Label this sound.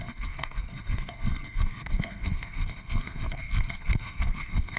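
footsteps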